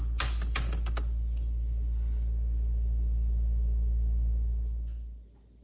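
A steady low hum with a quick run of about five sharp clicks in the first second; the hum cuts off suddenly near the end.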